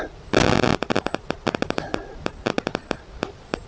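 A short rustle about half a second in, followed by a run of sharp, irregular clicks and crackles.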